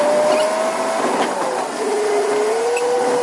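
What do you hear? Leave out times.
Tata Signa truck's diesel engine heard from inside the cab while driving.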